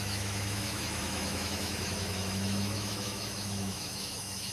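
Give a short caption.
Crickets chirping steadily in the night, under a low hum that swells up and fades a few times.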